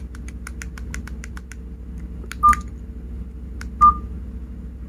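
Buttons on a KGTEL i9 feature phone clicking in quick succession, about a dozen presses in under two seconds, then two short, single-pitched beeps from the phone's speaker about a second and a half apart.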